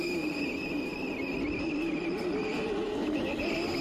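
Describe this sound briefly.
Razor Crazy Cart electric drift kart driving and sliding on concrete. A steady high whine from the electric drive runs over a lower tone that rises and falls with speed, with the wheels rumbling on the concrete.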